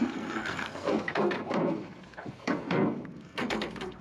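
A run of sharp knocks and thumps, about six of them bunched through the middle, over a light steady background hiss.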